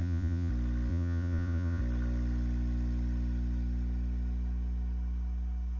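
SLAPZ Audio Oblivion 12-inch dual-voice-coil subwoofer playing a loud, steady 60 Hz test tone in free air, with no enclosure, under high amplifier power. The level eases down a little in the last couple of seconds as the gain is turned back.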